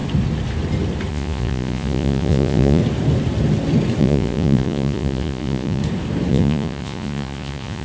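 Steady rain with scattered drop ticks over a low rolling rumble of thunder, which swells in the middle and eases off near the end.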